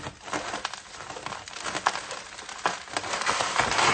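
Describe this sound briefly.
A soil-caked dahlia tuber clump being pulled apart by hand: irregular crackling, rustling and tearing as dry soil crumbles onto cardboard and roots give way.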